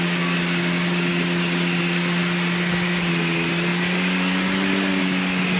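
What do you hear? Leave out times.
Tow boat's engine running steadily at speed, a low even hum over the hiss of the wake.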